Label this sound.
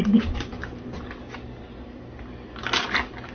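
plastic bag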